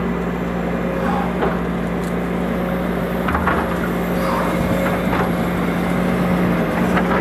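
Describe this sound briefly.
Sumitomo SH240 tracked excavator's diesel engine running steadily while its bucket tears through scrub, with branches cracking and snapping now and then.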